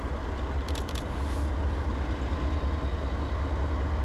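Two Norfolk Southern diesel locomotives leading a freight train, their engines giving a steady low rumble that grows slowly louder as they approach.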